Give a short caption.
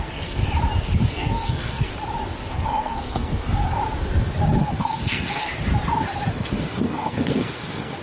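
Countryside ambience: a steady high insect drone.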